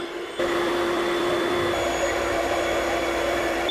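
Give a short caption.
Intex airbed's built-in electric air pump running steadily with a constant hum, blowing air in to inflate the mattress.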